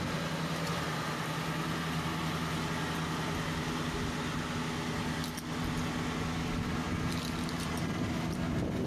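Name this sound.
SUV engine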